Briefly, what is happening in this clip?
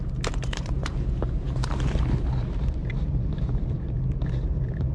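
Steady low rumble of a boat engine running nearby, with scattered light clicks and knocks over it.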